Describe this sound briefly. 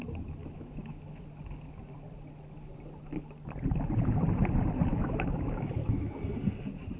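Scuba diver's regulator breathing heard underwater.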